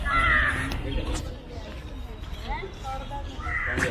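A crow cawing, once just after the start and again near the end, over background chatter of people's voices.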